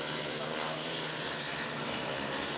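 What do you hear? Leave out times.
Engines of several 500cc grasstrack racing sidecar outfits running loud and steady as they race past together.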